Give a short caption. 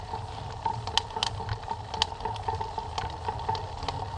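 Mountain bike riding over a paved village street: steady rolling noise and rumble from the tyres and bike, with a few sharp rattles and clicks from bumps.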